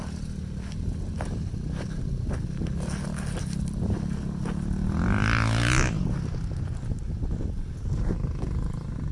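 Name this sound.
dirt bike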